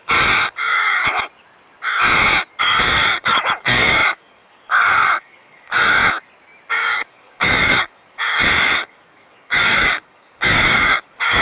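Hooded crow fledglings begging for food: a dozen or so harsh, drawn-out caws, about one a second.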